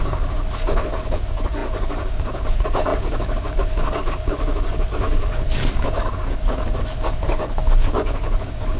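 Broad fountain pen nib scratching across lined notebook paper in quick cursive handwriting, a run of short irregular strokes with one louder stroke about five seconds in. The nib is writing wet and without skipping.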